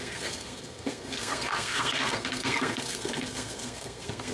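Soft rustling of poly deco mesh being gathered and handled by hand on the wreath frame, a few short rustles mostly around the middle.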